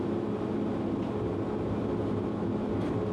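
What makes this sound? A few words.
subway train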